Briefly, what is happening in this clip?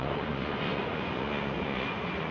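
Boeing 747-400's four jet engines on final approach: a loud rushing jet noise with a faint high whine.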